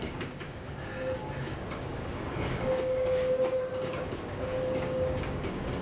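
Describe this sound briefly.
CKD Tatra tram heard from inside the passenger car while running, rattling and clicking over the track.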